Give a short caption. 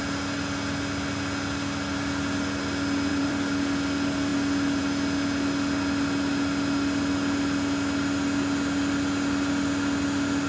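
Miele W2573 front-loading washing machine.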